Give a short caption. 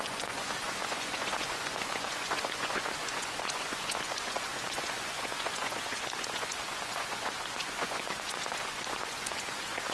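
Steady rain falling, an even hiss dotted with many separate drops striking close by.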